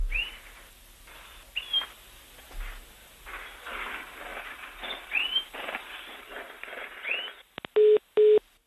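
Caged bird chirping heard down a telephone line, a few short upward chirps over a scratchy line hiss. About seven and a half seconds in, the call drops: loud short telephone beeps at one pitch, then a steady tone just before the end.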